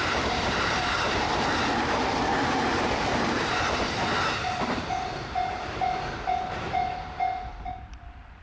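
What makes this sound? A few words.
crossing bell, train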